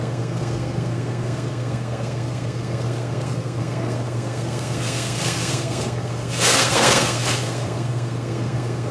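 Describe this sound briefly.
Plastic trash bag rustling as it is unfolded.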